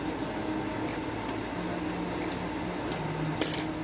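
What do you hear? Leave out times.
Stainless steel pot of water at a rolling boil on the stove, rice noodles cooking in it: a steady bubbling rush. A few sharp clicks cut in.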